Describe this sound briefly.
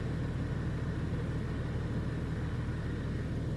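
Rice combine harvester's engine running steadily, an even low drone that holds the same speed throughout.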